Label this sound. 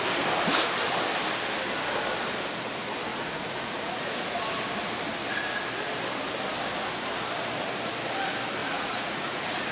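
water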